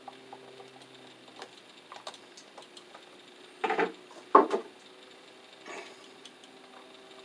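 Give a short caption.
Scattered sharp clicks and taps from working a wall outlet by hand: the wire being shaped with pliers and hooked under the outlet's terminal screw, and a screwdriver turning it. The clicks are irregular and spread out, a few of them louder, over a faint steady hum.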